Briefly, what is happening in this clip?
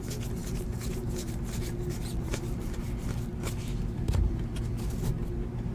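Donruss basketball trading cards being flipped through and squared up by hand: faint scattered clicks and slides of card stock over a steady low hum.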